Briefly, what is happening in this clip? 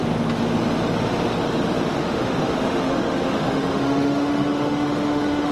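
A 4x4's engine running under load at steady raised revs during a rope-tow recovery from deep mud.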